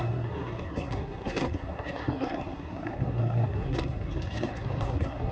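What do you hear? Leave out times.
300cc two-stroke enduro motorcycle engine running on a trail, its note rising and falling with the throttle. Frequent sharp knocks and clatters from the ride are scattered through it.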